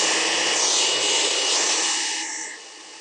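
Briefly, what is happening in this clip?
Handheld hair dryer blowing steadily with a thin whine over the rush of air.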